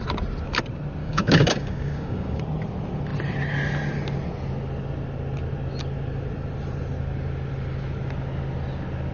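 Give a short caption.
A car engine running at low idle while the car rolls into an automatic wash bay.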